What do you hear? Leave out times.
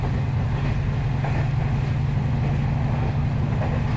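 KiHa 40 series diesel railcar running at speed, heard from inside the car: a steady low drone from the underfloor diesel engine and running gear, with wheels clattering over the rails.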